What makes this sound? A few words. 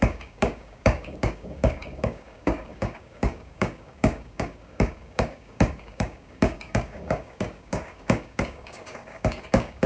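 punching ball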